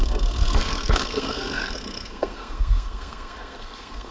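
Mountain bike riding over sandstone slickrock: a low rumble of tyres on rock with scattered knocks and rattles from the bike, one sharp knock about a second in. It gets quieter after about two seconds.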